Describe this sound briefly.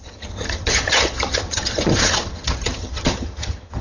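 Cardboard trading-card hobby box being torn open and its packs pulled out of their plastic wrapping: irregular tearing, rustling and crinkling, with short pauses between handfuls.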